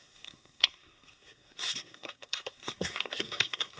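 Light clicks and knocks of parts being handled and fitted in a car's engine bay. There is one sharp click about a second in, a brief rustle near the middle, and a quick run of clicks in the last second or so.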